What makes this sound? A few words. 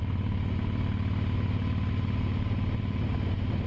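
motorcycle engine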